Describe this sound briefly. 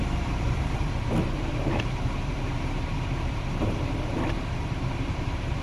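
Steady engine and road rumble inside a car driving on a snowy street.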